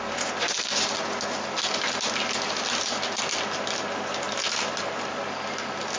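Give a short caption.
Crinkling and rustling as a small adhesive phone stand and its wrapping are handled and bent, in short scattered bursts.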